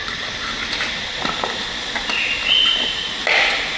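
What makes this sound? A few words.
animal call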